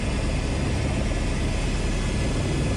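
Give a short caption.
Airbus H125 helicopter's main rotor and single turboshaft engine heard from inside the cabin on approach to landing: a steady, even drone with a low rumble underneath.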